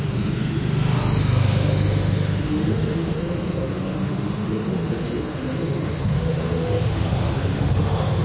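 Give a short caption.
A steady high-pitched drone of insects, such as crickets or cicadas, runs under the low hum of engines.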